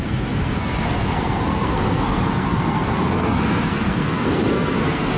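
Waves breaking and washing up a sandy beach, with wind blowing on the microphone throughout.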